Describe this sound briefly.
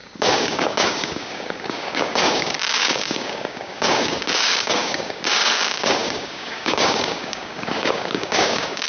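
Storm Shadow multi-shot firework firing a rapid, unbroken barrage. Each shot launches and bursts with sharp bangs, and the bursts throw out crackling glitter stars.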